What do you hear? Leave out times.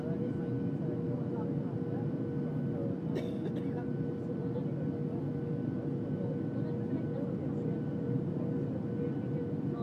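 Jet airliner cabin noise on final approach: a steady rush of engines and airflow heard from inside the cabin.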